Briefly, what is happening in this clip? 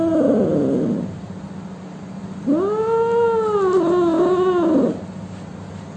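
A sick, underweight kitten meowing repeatedly in protest while it is held and has its mouth wiped.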